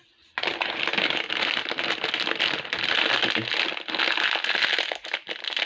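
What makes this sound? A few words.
plastic bag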